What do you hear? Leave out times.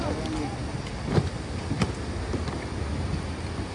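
Steady low outdoor rumble.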